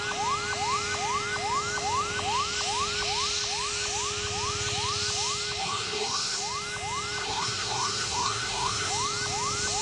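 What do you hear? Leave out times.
CASA C-212's Garrett TPE331 turboprops running with a steady whine as the aircraft rolls on the runway.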